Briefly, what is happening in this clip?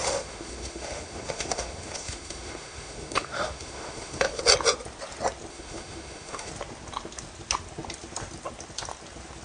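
A person chewing a freshly roasted chestnut: faint, irregular crunching and mouth noises.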